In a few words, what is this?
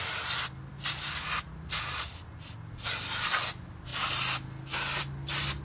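aerosol spray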